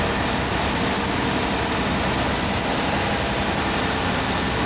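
Riverboat's engine running steadily in its engine room: a very noisy, even mechanical din that does not change.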